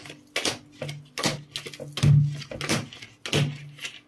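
A tarot deck being shuffled by hand: a string of about seven short, sharp card slaps, roughly one every two-thirds of a second, over a low steady hum.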